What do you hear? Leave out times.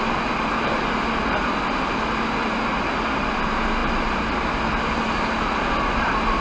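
Steady in-cabin hum and hiss of a Maruti Baleno RS (1.0-litre three-cylinder turbo petrol) running at low speed.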